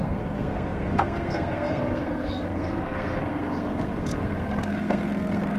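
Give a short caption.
PZL-110 Koliber 160A light aircraft climbing out at take-off power, its four-cylinder Lycoming O-320 engine and propeller growing louder as it approaches and passes overhead, the pitch dropping as it goes by.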